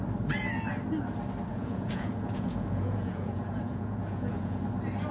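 Inside an ER9-series electric multiple unit rolling slowly into a station: a steady low hum and rumble of the running train's equipment and wheels, with a brief higher squeal about half a second in.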